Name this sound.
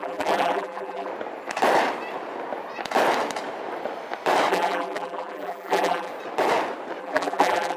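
fireworks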